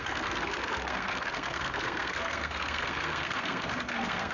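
Wheels of a pull-along rolling shopping basket rattling steadily on a hard store floor, with faint voices of other shoppers in the background.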